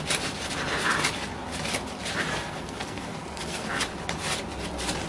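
Paper towel rustling and rubbing as nitrile-gloved hands wipe oil off a model engine, in soft, irregular strokes.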